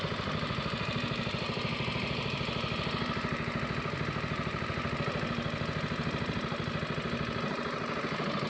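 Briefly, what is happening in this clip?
Small outboard motor pushing an aluminum Grumman sport canoe, running steadily with water washing along the hull.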